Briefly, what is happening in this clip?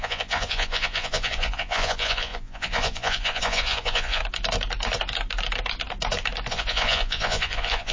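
Continuous typing on NMB Hi-Tek Series 725 'Space Invader' mechanical key switches, a deep, bassy clatter of keystrokes, demonstrated in a linear and a clicky version.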